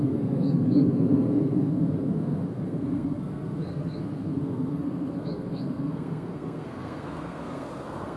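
Low rumble of an electric train running away down the line, loudest about a second in and slowly fading. A bird chirps three times, each a quick pair of short rising notes.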